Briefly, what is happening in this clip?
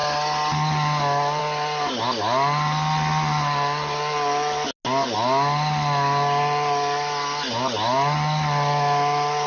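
Falcon Evo5800 two-stroke chainsaw running at full throttle while ripping lengthwise through a log.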